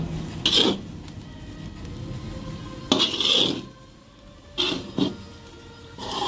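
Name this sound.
spatula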